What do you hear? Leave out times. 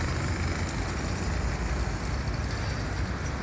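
Road traffic passing close by: a box truck and cars, a steady low engine rumble under tyre noise.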